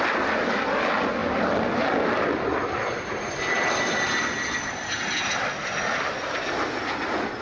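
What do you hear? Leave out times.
F-16 fighter jets, each with a single Pratt & Whitney F100 turbofan, passing low on landing approach one after another with a loud jet roar.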